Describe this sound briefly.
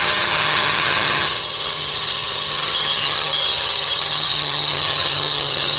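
Homemade table saw running steadily.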